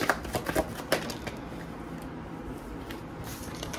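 Tarot cards being shuffled by hand: a quick run of card clicks and flutters in the first second or so, then softer rustling with a few taps.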